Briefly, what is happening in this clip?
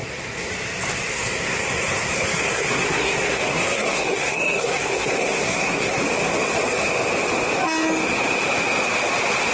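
Metro-North M8 electric multiple-unit train passing close by.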